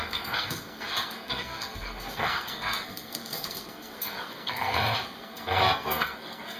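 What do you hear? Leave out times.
Two dogs play-fighting, growling and snarling at each other in irregular bursts throughout.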